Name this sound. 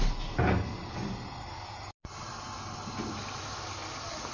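water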